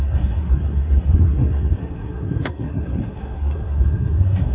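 Two sharp metallic clicks, about two seconds apart, from pliers working on a drum-brake shoe and its hardware, over a steady low outdoor rumble.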